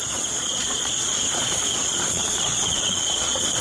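Night-time insect chorus, crickets trilling steadily at two high pitches, with faint scattered rustles and footfalls of people walking through tall grass.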